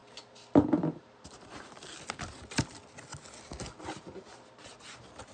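Cardboard packaging being handled and opened: flaps and inserts scraping and rustling, with a loud burst of cardboard noise about half a second in and smaller scrapes and clicks after it.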